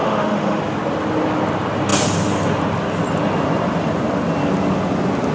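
Steady rumble of a distant military helicopter in flight, mixed with road traffic noise. A short, sharp hiss cuts in about one and a half seconds in.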